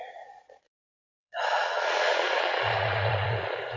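A woman's long, soft exhale, a breathy rush that starts about a second in and fades away over about three seconds, after a brief faint breath at the start. A low steady hum comes in about halfway through.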